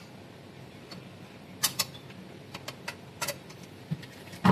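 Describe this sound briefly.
Small screwdriver clicking against the plastic screw terminals on the back of a Sonoff NSPanel smart wall switch: a handful of sharp, scattered clicks.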